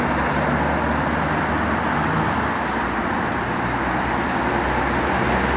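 Steady low rumbling background noise, with no distinct ticks standing out.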